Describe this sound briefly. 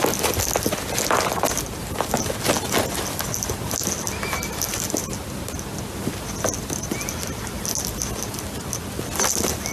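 A cat scuffling on a rug as she rolls, kicks and bats at a fabric toy.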